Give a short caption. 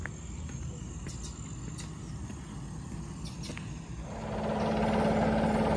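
Low, steady outdoor rumble.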